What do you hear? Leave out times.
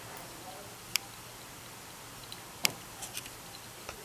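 Hampton Bay Glendale ceiling fan running with a steady low hum, with scattered light clicks and ticks over it.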